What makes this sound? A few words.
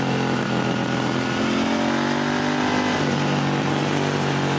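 motorcycle engine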